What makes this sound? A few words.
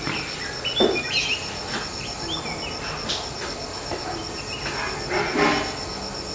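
insect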